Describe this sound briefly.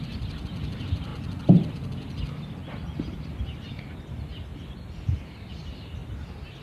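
Rural outdoor background noise: a steady low rumble with faint bird chirps and a few brief dull thumps.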